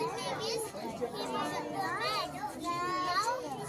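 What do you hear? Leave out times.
Young children's voices chattering all around at once, a steady hubbub of overlapping kids' talk and calls.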